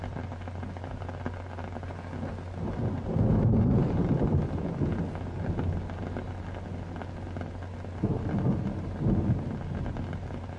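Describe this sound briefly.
Steady rain over a low, constant hum.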